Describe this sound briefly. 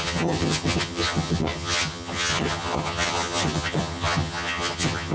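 Two puppies playing rough on carpet and a rubber door mat, their paws and claws scrabbling and landing in irregular taps and scuffs.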